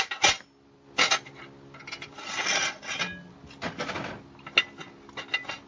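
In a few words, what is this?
hammer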